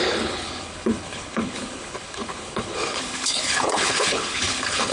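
Kraft cardstock pages being handled on a cutting mat: a few separate light taps, then paper rustling and crinkling from about halfway through as a card page is picked up and flexed.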